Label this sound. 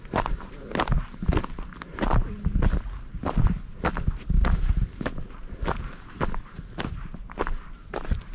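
footsteps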